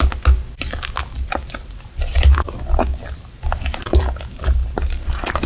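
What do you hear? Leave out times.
Silicone spatula folding thick cream-cheese batter in a glass bowl.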